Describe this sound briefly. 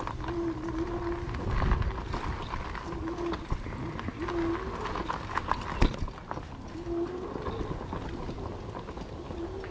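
Nakto Folding OX fat-tyre e-bike rolling over a bumpy dirt trail: a steady low rumble of tyres and wind, with rattles and knocks from the bike as it goes over roots.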